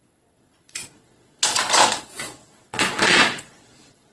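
A short click, then two scraping, clattering spells of hard plastic: a 12 V cordless drill and its battery pack being handled. No motor is running.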